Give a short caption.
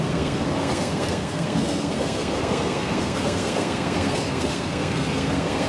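A freight train of open coal wagons rolls slowly through the station, with steady wheel clatter and rumble.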